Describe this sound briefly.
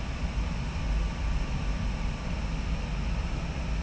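Steady rush and low rumble of airflow around the canopy, heard inside the cockpit of a Duo Discus two-seat glider in flight.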